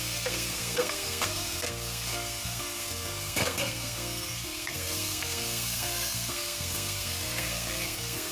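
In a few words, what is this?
frying food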